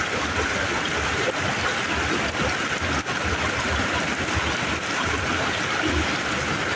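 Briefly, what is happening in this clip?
Small mountain creek running over rocks and low cascades: a steady, even rush of water.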